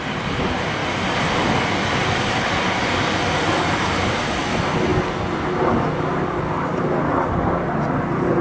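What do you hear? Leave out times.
Helicopter flying low overhead.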